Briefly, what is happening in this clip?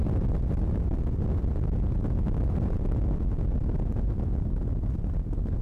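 Steady low rumble of an NSX's mid-mounted V6 and road noise inside the cabin at track speed, mixed with wind buffeting on the microphone.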